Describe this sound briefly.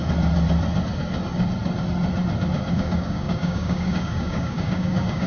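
Kubota DC-105X rice combine harvester's diesel engine running steadily with a low drone as the machine works through the crop.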